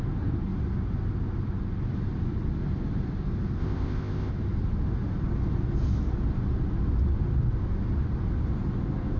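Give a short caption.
Steady low rumble of tyre and engine noise heard inside a car's cabin while it drives at motorway speed.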